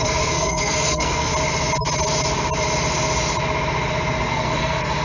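Sandblast cabinet gun blasting: a loud hiss of air and abrasive with a few brief breaks, cutting off about three and a half seconds in. A steady machine hum runs underneath.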